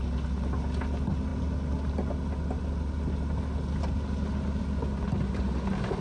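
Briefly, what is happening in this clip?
Heavy diesel earthmoving machine running steadily, with repeated clanks and knocks as it works dirt.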